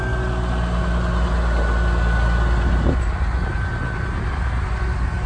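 Hino 2635 truck's diesel engine running at low revs, a steady low drone, as the tractor unit rolls slowly forward pulling a loaded tanker semi-trailer.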